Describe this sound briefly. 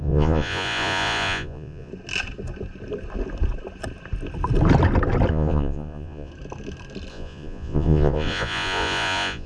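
Scuba diver breathing through a regulator underwater.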